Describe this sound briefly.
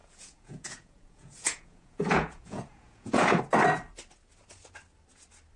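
Wooden offcuts knocking and clattering against one another as they are lifted and shuffled about in a scrap bin. The knocks come in irregular clusters, with short lulls in between.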